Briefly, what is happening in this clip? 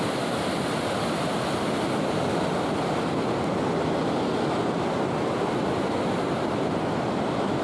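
Steady, loud rush of Eagle Falls: whitewater pouring over granite boulders, an even wash of noise.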